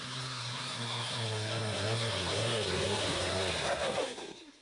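Pulling tractor's diesel engine running loud and hard down the track under full load, its pitch shifting slightly as it goes, with a short falling glide near the end before the sound fades out quickly.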